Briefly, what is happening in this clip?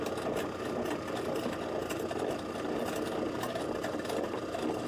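Small motorized winch whirring steadily as it hauls a rope up from the lake bed, with scattered light clicks and rattles.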